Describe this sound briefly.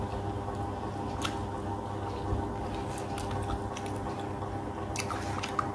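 Close-up eating sounds of a person chewing rice and fish curry eaten by hand: soft wet squishing and frequent small clicks of the mouth and fingers. A steady low hum runs underneath.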